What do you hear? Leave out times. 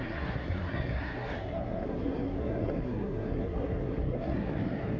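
Loud, steady wind rushing over a GoPro microphone on a tandem paraglider in flight, with a faint wavering whistle at times.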